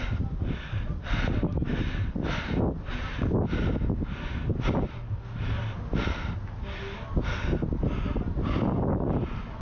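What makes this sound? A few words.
footsteps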